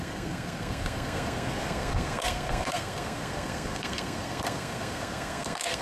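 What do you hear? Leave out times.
A scattered series of short, sharp mechanical clicks, some single and some in quick pairs, about ten in all.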